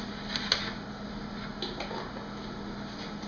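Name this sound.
boombox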